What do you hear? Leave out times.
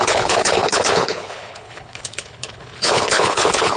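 Pistol fired in quick strings of shots, with short pauses between strings. A thin metallic ringing follows some of them.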